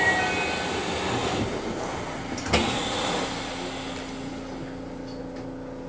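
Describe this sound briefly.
Electric commuter train's passenger doors closing at a station stop: a sudden rush of hiss with a few short beeping tones.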